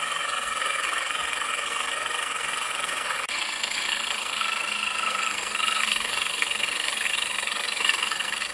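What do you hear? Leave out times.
Pedal-driven vacuum blower running with a steady high whine, its impeller scraping against the housing. The bearings are off-centre, so the blower wheel rubs the casing and the pedaller meets heavy resistance. The sound shifts abruptly a few times.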